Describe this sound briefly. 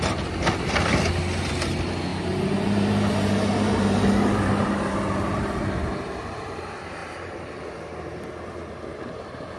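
Snow-plow vehicle working in reverse.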